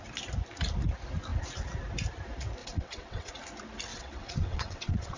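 Eating sounds: wet chewing and smacking, with scattered small clicks and a few low knocks.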